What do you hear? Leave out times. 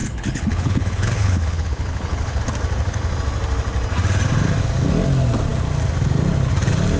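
Motorcycle engines running.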